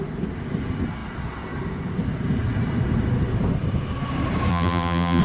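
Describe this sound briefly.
Newag Impuls electric multiple unit pulling into the platform and rolling past close by: a steady rumble of wheels on rails.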